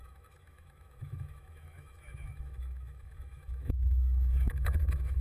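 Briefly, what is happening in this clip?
Wind and road rumble buffeting a handlebar-mounted action camera as a cyclocross bike rolls slowly over grass and onto asphalt.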